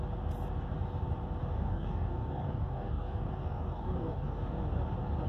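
Long freight train of open wagons rolling past with a steady low rumble, heard dulled through window glass, with a faint steady hum over it.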